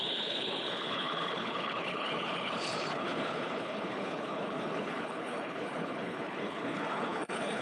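Radio-controlled scale MAN tipper truck driving on the course: a steady running noise, with a short hiss about three seconds in.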